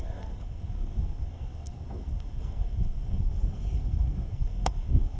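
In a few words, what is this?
wind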